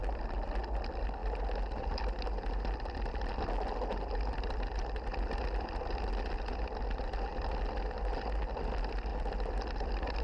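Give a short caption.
Mountain bike riding fast over a loose gravel road: steady wind rumble on a bike-mounted camera's microphone over the crunch and rattle of tyres on stones, with many small clicks and knocks.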